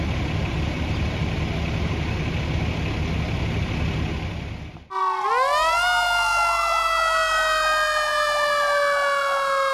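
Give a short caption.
Fire truck engines running with a steady low rumble.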